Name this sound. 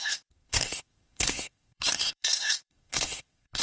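camera shutter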